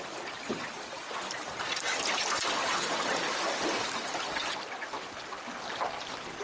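Water trickling and lapping against a small boat, with scattered light knocks and one sharp click a little under two and a half seconds in.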